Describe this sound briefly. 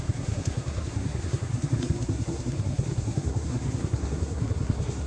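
Small motorbike engine idling with a steady, fast low putter.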